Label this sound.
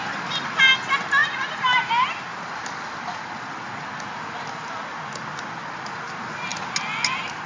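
voice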